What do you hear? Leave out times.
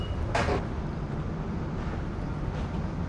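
A huge cauldron of chueotang (loach soup) boiling hard, a steady rushing bubble.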